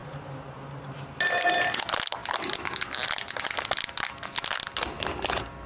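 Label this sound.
plastic wrapper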